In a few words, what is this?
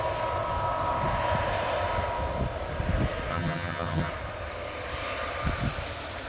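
jet engine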